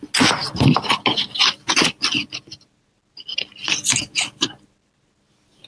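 Irregular clicks and rustling close to the microphone, in two spells about a second apart, the second shorter.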